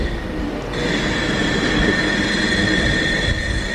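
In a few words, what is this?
rumble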